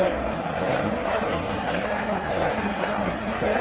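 Football supporters' crowd in a stadium stand, many voices chanting together in a loud, steady din.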